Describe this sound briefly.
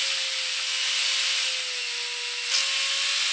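Driving noise of a 1991 Saab convertible with the top down, played fast-forward: wind and road rush turned into a high hiss, over a steady whine that slowly wavers in pitch.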